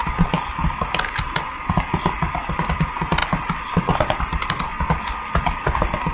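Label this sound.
clicking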